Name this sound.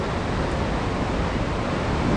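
ocean surf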